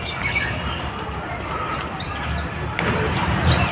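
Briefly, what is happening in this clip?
Birds chirping faintly in the background.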